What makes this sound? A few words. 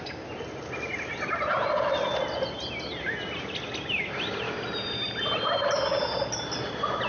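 wild turkey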